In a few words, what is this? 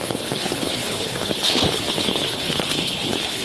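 rain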